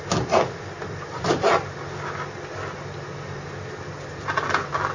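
Kitchen knife cutting currant twigs on a plastic cutting board: a few short snaps and scrapes, coming in three small clusters.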